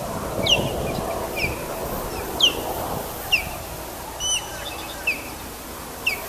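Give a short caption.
Osprey calling.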